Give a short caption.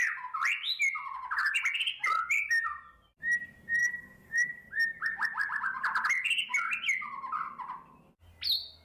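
Male white-rumped shama singing loudly.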